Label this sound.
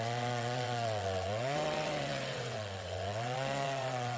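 chainsaw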